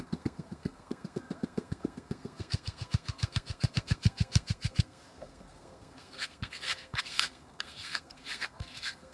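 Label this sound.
sieve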